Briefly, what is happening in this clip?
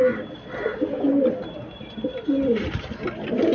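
A flock of domestic pigeons cooing together, many low, rolling coos overlapping one another without pause, with a few sharp taps among them.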